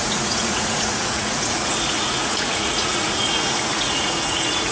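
Bedmi puris deep-frying in hot oil in a kadai: a steady sizzling hiss of bubbling oil.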